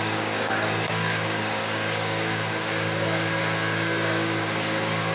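A steady, even hum made of several fixed low tones, with two sharp clicks about a second apart near the start.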